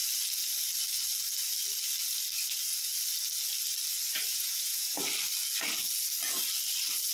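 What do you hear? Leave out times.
Carrot and pea sabzi sizzling steadily in a non-stick kadhai.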